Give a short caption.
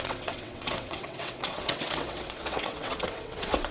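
Scissors snipping through a plastic mailer bag, with the bag's plastic film crinkling between the cuts.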